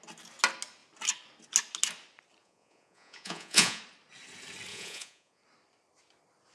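Metal clicks and clanks of tools on the sump bolts of a Chrysler slant-six engine, with one loud knock about three and a half seconds in. Then a cordless drill-driver runs for about a second, spinning out the last missed sump bolt.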